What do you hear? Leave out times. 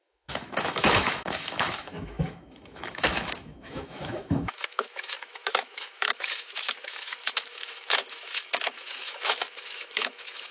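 Groceries being unpacked: plastic packaging crinkling and rustling with many sharp clicks and taps as items are handled and set down.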